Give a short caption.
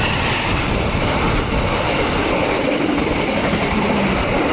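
Train running on the rails, loud and close.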